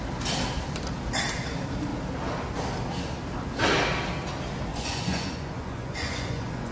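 Metal tongs scraping against a domed metal bulgogi pan as the beef and broth are stirred: about five short scrapes, the loudest about three and a half seconds in, over a steady low background rumble.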